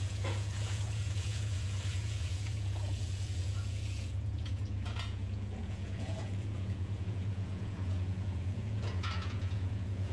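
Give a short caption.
Metal ladle scraping and clanking against a carbon-steel wok as food is stir-fried and sizzles, with many short knocks of the ladle.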